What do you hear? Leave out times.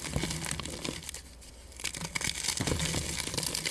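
Blocks of gym chalk crushed and crumbled between the hands: dry, crunchy crackling with sharp snaps as the chalk breaks and pieces fall onto broken chalk, with a couple of short pauses.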